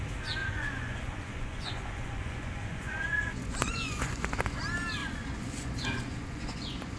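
Young kitten meowing loudly in several short, high-pitched calls, each rising and falling. These are the calls of a kitten left alone, away from its mother.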